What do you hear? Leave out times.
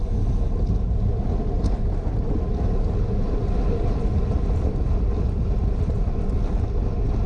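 Steady wind rumble buffeting a GoPro's microphone on a bicycle ridden at race speed, with a few faint ticks.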